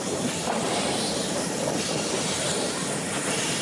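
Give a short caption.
Steam-hauled train, Ivatt class 2MT 46447, moving slowly.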